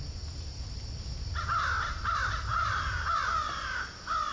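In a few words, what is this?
bird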